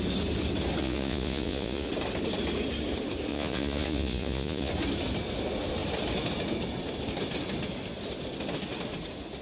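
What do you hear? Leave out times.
Train running on the rails, a steady rumble with irregular clicks from the wheels.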